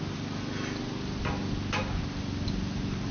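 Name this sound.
metal frame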